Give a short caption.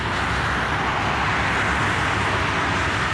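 Airbus A320's CFM56 turbofan engines spooling up for the takeoff roll. A steady jet rumble.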